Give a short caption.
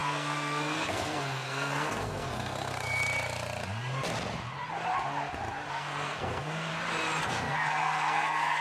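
Toyota GR Yaris rally car's turbocharged three-cylinder engine revving hard, its pitch rising and falling again and again as the car is flung around tight pylon turns.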